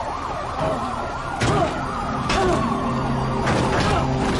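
Fire engine sirens wailing in quick up-and-down sweeps for the first second and a half. Then come several sudden loud hits, the loudest sounds here, over a steady low drone.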